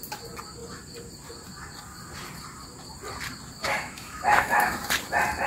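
Crickets chirring faintly and steadily. From about three and a half seconds in, irregular wet tearing and scraping as grilled chicken is pulled apart by hand on a steel plate.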